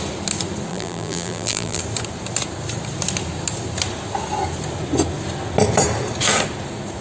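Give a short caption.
Toothbrush bristles scrubbing around an angle grinder's spindle and flange: faint scratching with light clicks.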